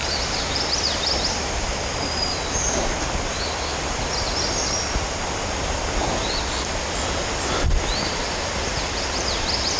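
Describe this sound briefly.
Woodland ambience: birds chirping and singing on and off over a steady low rumble.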